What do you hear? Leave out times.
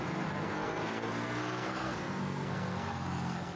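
Two drag racing cars launching and accelerating hard side by side, their engines climbing in pitch as they pull through the run.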